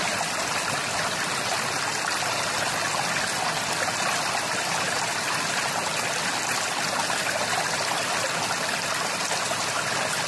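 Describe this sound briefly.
Stream water running steadily, an even rush with no separate splashes or other events.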